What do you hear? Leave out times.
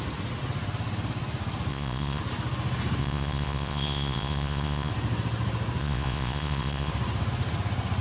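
Motor vehicle running along a road, a steady low rumble with no break.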